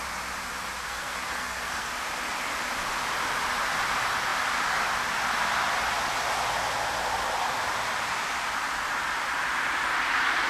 berlin wall of sound-niederneunender allee. j.dickens.160909
Berlin, Germany